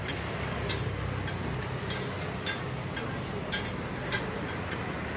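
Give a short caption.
Metal spatulas clacking and scraping on a flat steel griddle as meat is chopped and turned.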